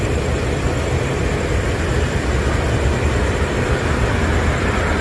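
Steady vehicle noise: a continuous low rumble with a hiss over it, without a break.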